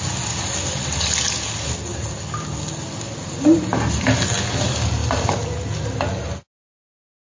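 A spatula stirring okra and tamarind liquid in a clay pot over the flame, with a low sizzle and a few sharp knocks of the spatula against the pot in the second half. The sound cuts off suddenly near the end.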